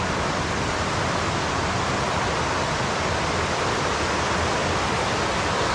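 Waterfall cascade: fast, high water rushing over broad bedrock in a steady, loud roar. It cuts off suddenly near the end.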